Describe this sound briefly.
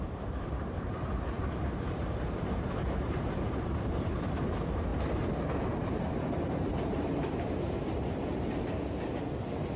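New York City subway train running past on the rails, its wheels clacking over the rail joints.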